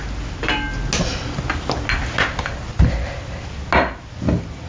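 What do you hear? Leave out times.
Rolling pin knocking and rumbling on a countertop as dough is rolled out.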